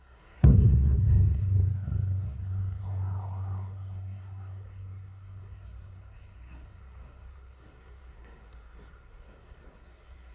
shouzu, china, bells - shouzu, china, drum
drum, tower, play, china, shouzu